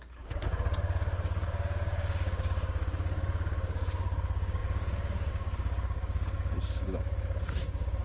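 Motorcycle engine coming in loud about half a second in and running with a steady low pulse as the bike moves off. It gets louder near the end as it picks up speed.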